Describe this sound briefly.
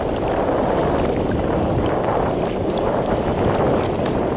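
Wind rushing over the microphone, with the paddle splashing in and water rippling along a sea kayak's hull as it is paddled into a strengthening headwind.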